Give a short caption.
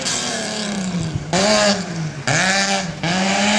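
A competition car's engine revving hard through a slalom run, its pitch climbing and dropping again and again as the driver accelerates, lifts and shifts between the cones. Tyres squeal at times.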